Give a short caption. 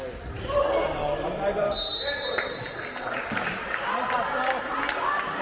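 Indoor handball play in an echoing sports hall: players calling out, and the ball bouncing and knocking on the wooden court.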